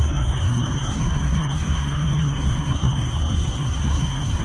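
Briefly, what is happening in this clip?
Steady, high-pitched insect drone, like a chorus of cicadas or crickets, holding several unbroken tones over a hiss, with a low rumble beneath.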